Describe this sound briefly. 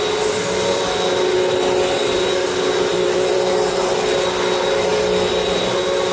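Royal Pro Series Multifloor upright vacuum cleaner running steadily with a constant motor whine while it is pushed over a rug. Its strong suction grips the carpet, making it hard to push.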